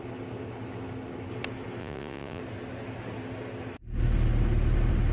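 A steady low electrical hum of room tone with one faint click about a second in. Near the end it cuts suddenly to the much louder low rumble of a car's interior.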